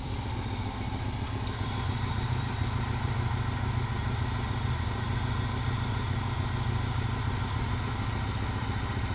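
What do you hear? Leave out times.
Moskvich 2140's UZAM-412 four-cylinder petrol engine idling steadily.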